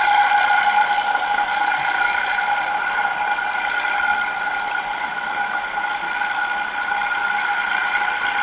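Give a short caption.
Steady mechanical whine of several held tones over a light hiss, recorded underwater.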